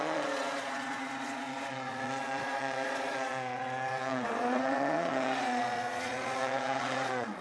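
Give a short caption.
Ski-Doo Summit XM 800 E-TEC two-stroke snowmobile engine revving up and down as the sled climbs a snowy slope under load, getting louder as it comes closer.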